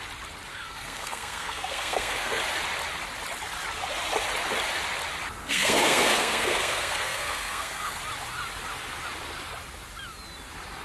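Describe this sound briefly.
Ocean surf: waves washing in and drawing back in slow swells.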